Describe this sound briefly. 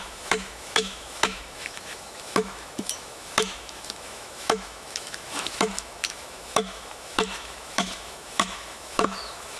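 Hatchet chopping bark and chips off a felled log.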